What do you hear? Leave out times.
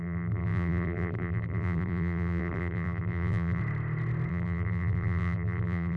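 Engine of an off-road vehicle, heard on board while it drives a rough dirt trail.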